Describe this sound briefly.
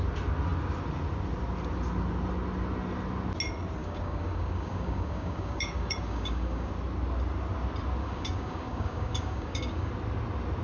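Steady low rumble of background noise.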